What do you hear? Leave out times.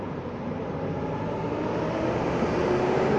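Road traffic: vehicle engines and tyres as cars and a bus drive round a roundabout.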